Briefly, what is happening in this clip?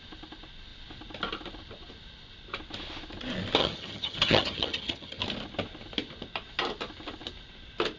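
Scattered plastic clicks and rattles as the hose and wand of a Hoover PurePower upright vacuum cleaner are handled, over a steady background hiss.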